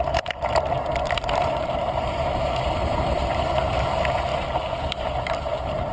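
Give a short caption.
Mountain bike ridden along a dirt and gravel trail: knobby tyres rumbling over the ground with frequent rattles and clicks from the bike and loose stones, over a steady rushing noise.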